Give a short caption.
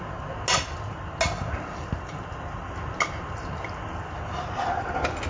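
Metal tongs clinking and scraping against a nonstick pan as spaghetti is lifted out and served onto a ceramic plate.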